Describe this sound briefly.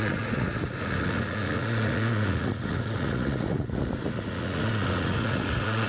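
Case IH 1455 XL tractor's six-cylinder turbo diesel running hard and steady under heavy load through a stainless straight-pipe exhaust, pulling a Maschio subsoiler working about 60 cm deep. A loud exhaust note holds one even pitch.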